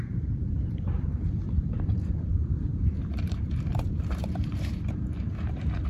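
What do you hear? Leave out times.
Dog eating from a plastic bowl: scattered crunching and clicking of chewing and of its mouth working in the bowl, over a steady low rumble.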